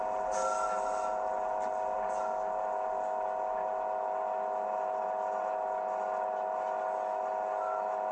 Tallinn, Baltijaam parking meter - Tallinn, Baltijaam parking meter (recorded w/ kessu karu)
hidden sounds, internal noises of a parking meter outside Tallinns main train station.